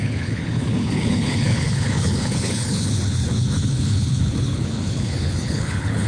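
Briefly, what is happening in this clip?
Double-stack intermodal freight train's well cars rolling past: a steady, loud rumble of steel wheels on rail.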